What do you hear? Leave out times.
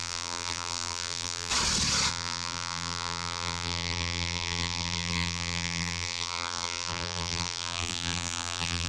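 Horizontal directional drilling rig running, turning its drill pipe to pull a 650 mm hole opener through the ground: a loud, steady mechanical drone with a dense hiss over it.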